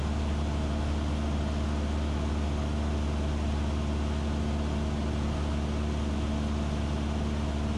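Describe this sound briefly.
Piston engine and propeller of a light single-engine airplane running at steady power in level flight: a constant low drone with a steady hum above it, no change in pitch or loudness.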